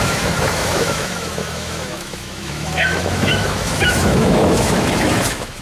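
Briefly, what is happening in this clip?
Jeep Wrangler JK engine working at low speed, its revs rising and falling as it crawls over a rutted dirt trail. It grows steadily louder as it comes closer.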